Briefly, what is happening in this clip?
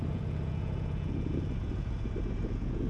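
The air-cooled 1200 cc Evolution V-twin of a 2021 Harley-Davidson Sportster Forty-Eight running at a steady low note while the bike is ridden, with road noise.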